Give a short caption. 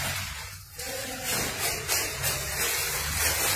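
Rustling and rubbing of a plastic PPE gown and gloves as they are peeled off and handled, a continuous crinkling with irregular louder scrapes.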